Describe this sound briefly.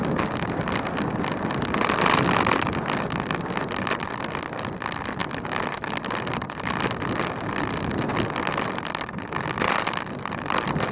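Wind rushing over the microphone of a camera on a moving bicycle, with tyre and road noise underneath; it swells briefly louder a few times.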